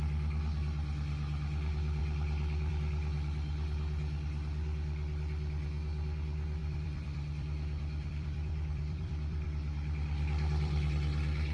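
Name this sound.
truck engine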